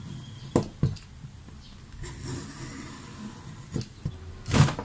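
Hook-blade plastic cutter scraping as it is drawn along a ruler, scoring a groove into a plastic box lid, with two sharp clicks about a second in. Louder scraping and cracking near the end as the scored plastic starts to break through.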